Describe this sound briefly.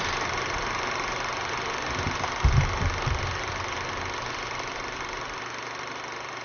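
Small two-stroke VéloSoleX moped engines running steadily as the group waits.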